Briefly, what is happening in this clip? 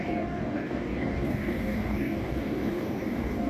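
An electric locomotive-hauled regional train approaches slowly. It gives a steady rumbling run with a faint electric hum that grows slightly louder as it nears.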